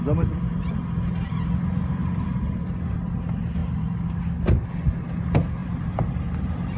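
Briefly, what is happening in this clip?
SUV engine idling steadily.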